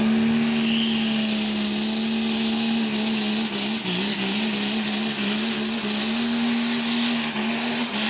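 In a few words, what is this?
truck engine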